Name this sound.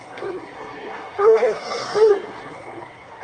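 dog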